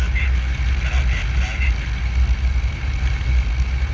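Wind buffeting the microphone of a glider-mounted camera during a paragliding flight, a steady low rumble with a rough flutter. A thin, steady high tone is heard over it from about halfway through.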